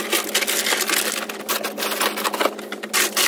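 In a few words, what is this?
handling noise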